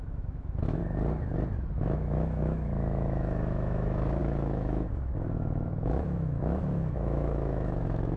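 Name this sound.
motorcycle engine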